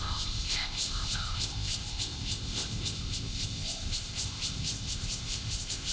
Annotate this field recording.
in the Park, traffic sound, Cicadas, Garbage clearance time, Binaural recordings, Sony PCM D100+ Soundman OKM II